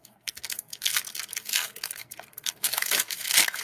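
A 2020 Donruss Football foil card pack being crinkled and torn open by hand: a dense run of crackling rustles that starts just after the beginning and keeps on.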